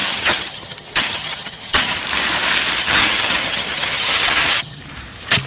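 Leafy undergrowth rustling and brushing close by for about three seconds in the middle, with a few sharp snaps or knocks before and after.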